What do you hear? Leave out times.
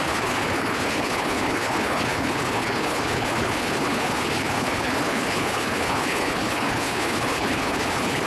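Torrential rain pouring down steadily on trees and ground: an even, unbroken hiss.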